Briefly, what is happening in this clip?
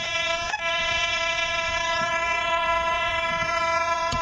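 Metal detector's target tone as its 6x10 double-D search coil sweeps over a buried target: a few short buzzy beeps.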